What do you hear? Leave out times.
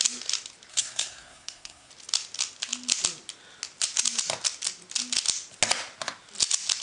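QiYi Thunderclap v1 3x3 speedcube being turned rapidly one-handed.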